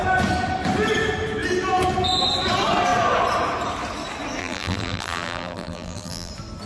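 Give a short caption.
A basketball bouncing on a hardwood gym floor during play, with players' voices calling out, echoing in a large sports hall.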